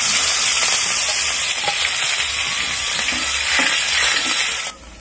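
Chopped green chillies dropped into hot oil with cumin seeds in an iron kadhai for a tadka, sizzling loudly at once and stirred with a ladle. The sizzle stops abruptly near the end.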